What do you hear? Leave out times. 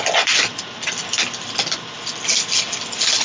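Plastic shrink-wrap crinkling and tearing as a sealed cardboard trading-card box is unwrapped and opened by hand, with irregular clicks and scrapes of the box being handled.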